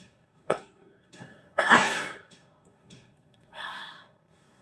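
A woman sneezing, her sneeze provoked by tickling the inside of her nose with a twist of paper. A short sharp catch comes about half a second in, a loud sneeze a little after one and a half seconds in, and a softer rush of breath around three and a half seconds in.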